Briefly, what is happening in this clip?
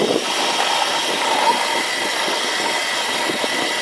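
Road bike rolling fast down a dirt fire road: a steady rough rumble and rattle of tyres over loose dirt and gravel and the bike shaking over the ruts.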